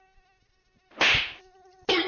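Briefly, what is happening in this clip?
Mosquito buzz played from a phone held beside a sleeper's ear: a steady, high whine that wavers slightly.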